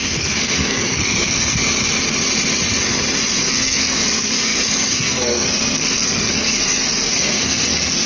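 Electric arc welding on a steel pipeline joint: a steady crackling hiss as the arc burns.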